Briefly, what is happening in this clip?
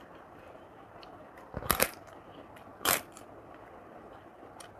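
Crisp fried papad being bitten and chewed close to the microphone.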